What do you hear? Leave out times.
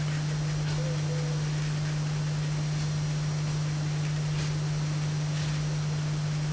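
Steady low electrical hum, with a few faint, soft, scattered taps of a paintbrush dabbing on watercolour paper.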